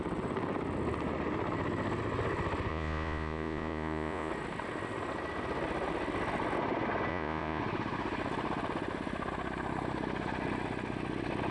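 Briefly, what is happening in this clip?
Kamov Ka-52 attack helicopter in flight, its coaxial rotors and engines running steadily. The sound swells and eases a little as the helicopter manoeuvres, with a faint steady whine over the rotor noise.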